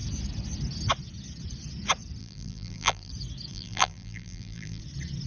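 Greater coucal chick giving short, sharp squeaks, about one a second, five in all, with a few fainter ones after, over a steady low rumble.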